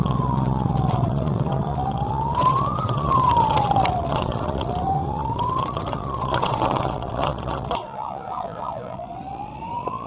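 A wail siren rising and falling slowly, about one full sweep every three seconds, over a low vehicle engine rumble with crackling. The rumble cuts off suddenly about two-thirds of the way in, and the siren carries on.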